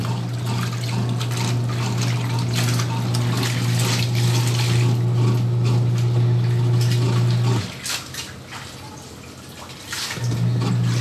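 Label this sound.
washing machine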